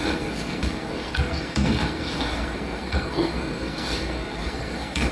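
Light clicks and taps of a plastic spatula against a metal frying pan as a slice of bread is turned and pressed in the dry pan, with the sharpest tap about one and a half seconds in and another near the end.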